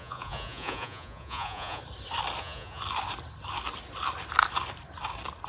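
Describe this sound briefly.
A person biting and chewing small translucent coloured cubes.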